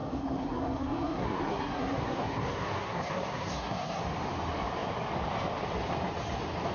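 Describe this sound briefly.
Electric multiple unit (EMU) local train coaches running past at speed, the wheels clattering rhythmically over rail joints.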